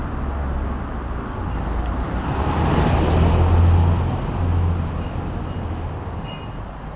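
Street traffic: a motor vehicle passes, its engine rumble and tyre noise swelling to a peak about three seconds in and then fading away.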